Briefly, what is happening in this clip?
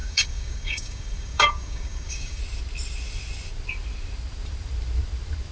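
Scattered metallic clinks and taps of a wrench and socket working on a fuel filter's rear banjo bolt, which is too tight to break loose.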